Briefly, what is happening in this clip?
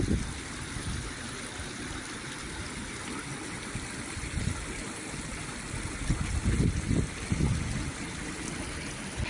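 A small moorland stream trickling and gurgling steadily over flat stones.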